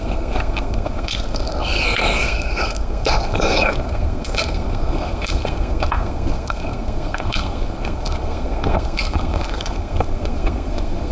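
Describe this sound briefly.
Close-miked chewing and biting of a person eating, with scattered sharp mouth clicks and crunches over a low steady hum.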